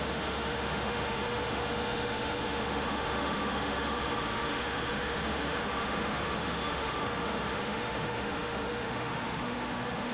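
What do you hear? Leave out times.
Kubota DC-70 combine harvester's diesel engine running steadily as the machine crawls on its rubber tracks over steel loading ramps.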